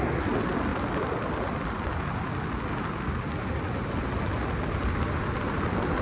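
Steady rush of airflow noise in the cockpit of a Grob Twin Astir, an unpowered two-seat glider, in flight.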